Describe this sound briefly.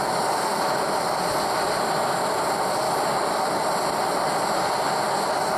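Propane-fired melting furnace burner running, a steady rushing noise without let-up.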